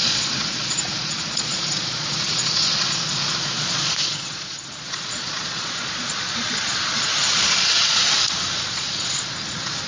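Noise inside a moving vehicle's cab: a steady low engine hum under a rushing hiss of wind and tyres that grows louder near the end, with one sharp click about three and a half seconds in.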